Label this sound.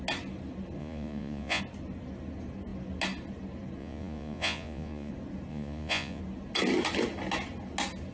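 metronome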